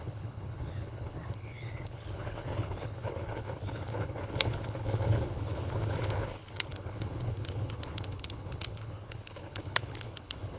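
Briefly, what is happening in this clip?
Wood campfire crackling and popping.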